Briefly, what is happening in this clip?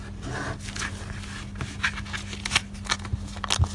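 Origami paper being folded and creased by hand.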